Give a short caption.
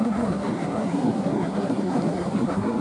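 Bangladesh Railway intercity express train approaching.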